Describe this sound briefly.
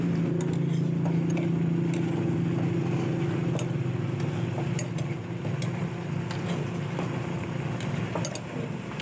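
Water at a rolling boil in a pot, bubbling with small pops, while an egg is lowered into it on a ladle.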